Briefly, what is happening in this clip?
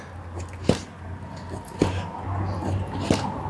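Rolled canvas banner being unrolled across concrete.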